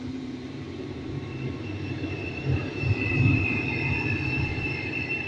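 A surround-sound test clip playing through homemade 5.1 speakers, heard in the room: a low vehicle-like rumble that swells about halfway through and then fades, with a steady high whistling tone over it.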